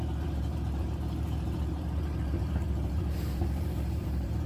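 An engine idling steadily, a low even hum, with a short hiss about three and a half seconds in.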